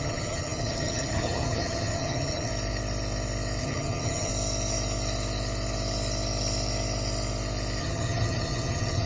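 Nebulizer air compressor running with a steady hum and hiss, driving a breathing treatment through a face mask.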